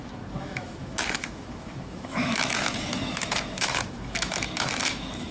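Plastic Bermuda Uranus twisty-puzzle cube being turned by hand: short plastic clicks and clacks as its faces are twisted. There is a single click about a second in, then quick clusters of clicks from about halfway on.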